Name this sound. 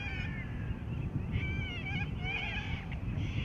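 bird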